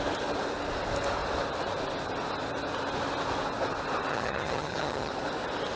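Steady wind buffeting the microphone, with river water lapping against the shore rocks.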